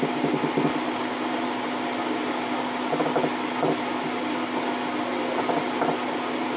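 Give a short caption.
Marker pen writing on a board.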